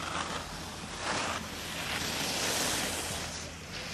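Wind buffeting the microphone in a rushing noise that swells in gusts, about a second in and again through the middle, over a steady low rumble.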